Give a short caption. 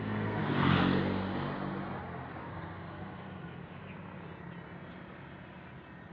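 Motor vehicles passing close by on a road.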